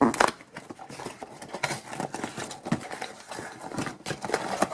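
Cardboard toy box being opened by hand: flaps pulled back and the box handled, giving a run of sharp clicks, scrapes and rustling.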